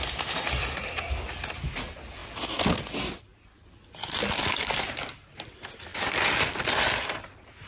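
Crinkling, rustling handling noise full of small clicks, in two stretches with a short quiet break about three and a half seconds in.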